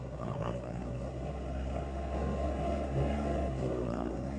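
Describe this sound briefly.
Toyota-engined Mk2 Ford Escort rally car running at low revs as it creeps up a ramp, its pitch rising and dipping a little with the throttle.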